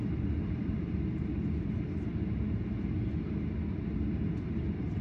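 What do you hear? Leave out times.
Steady low rumble inside the cabin of a Boeing 737 standing still on the ground with its engines running, heard from a window seat.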